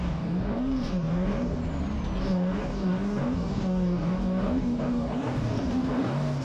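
BMW E30 drift car's engine revving up and down repeatedly under hard throttle, heard from inside the cabin while the car drifts.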